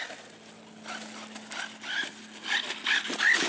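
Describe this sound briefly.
Brushless electric motor of a 1/8-scale RC monster buggy whining in short rising bursts as it is throttled through mud.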